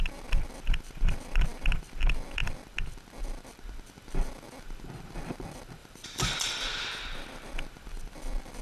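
Quick footfalls of a player on the move, then two paintball marker shots about a fifth of a second apart, the loudest sounds, each followed by a short echo in a large indoor space.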